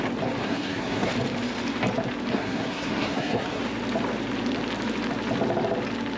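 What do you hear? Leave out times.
Bobcat E42 mini excavator's diesel engine running steadily under load while it digs, with scattered knocks and clatter over the engine hum.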